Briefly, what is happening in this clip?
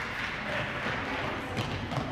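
Handball game in a large sports hall: the ball bouncing on the court floor and shouting voices, with the sound echoing in the hall.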